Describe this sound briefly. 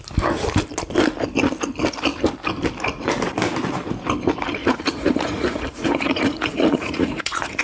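A person chewing food close to the microphone: a dense, unbroken run of wet mouth clicks and chewing.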